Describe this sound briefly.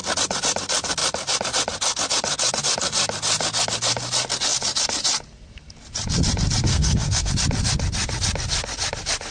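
A peeled potato being grated on a metal hand grater in fast, steady rasping strokes.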